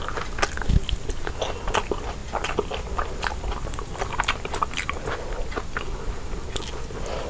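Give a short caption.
A person chewing and crunching food, a steady run of short crunches and clicks.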